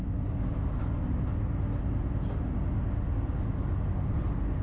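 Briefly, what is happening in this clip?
Diesel railcar running along the track with a steady rumble, with light clicks and rattles.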